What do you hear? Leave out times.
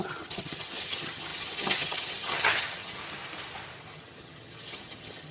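A bow shot.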